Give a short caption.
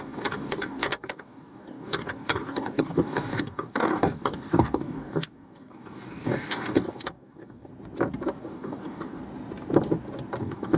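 Ridgid cordless driver running under load as it drives a mounting screw into wood, with a dense rattling clatter; it runs almost without pause.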